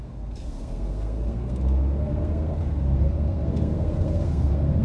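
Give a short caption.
Car interior noise: low, quiet rumble while stopped.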